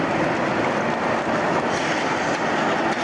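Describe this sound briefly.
British Rail class 37 diesel locomotives passing under power, their English Electric V12 engines running with a steady, loud sound mixed with the noise of wheels on the track.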